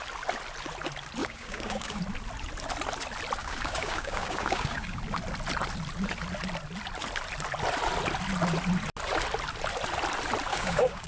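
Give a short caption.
River water running, with many short splashes and clicks scattered through it, while a hooked rainbow trout is played on a fly rod rigged as a casting rod.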